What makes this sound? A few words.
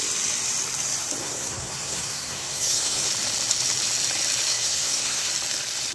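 sizzling pan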